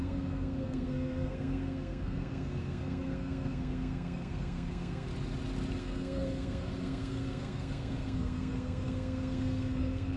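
Excavator's diesel engine and hydraulics running steadily under load, heard from inside the cab, while the boom lifts a bucket of wet mud out of the pond and swings it to the bank. The engine hum wavers slightly in pitch as the hydraulics take the load.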